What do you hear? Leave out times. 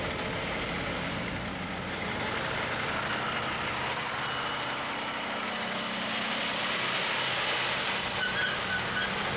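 Road traffic driving over a railroad crossing: a tractor-trailer and cars pass close by with engine and tyre noise.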